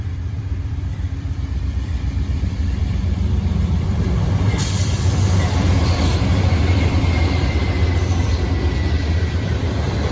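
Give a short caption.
Diesel freight locomotive passing close by.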